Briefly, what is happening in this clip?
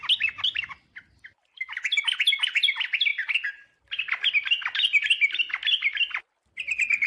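Yellow-vented bulbul (trucukan) singing rapid bubbling, chattering phrases.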